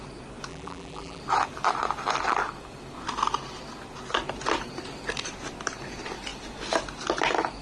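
Paper and cardboard packaging being handled: short rustles and scrapes with a few sharp clicks as a paper cylinder is pulled apart and the wireless charger is taken out. The loudest click comes near the end.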